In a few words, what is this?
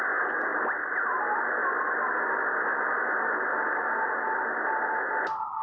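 radio receiver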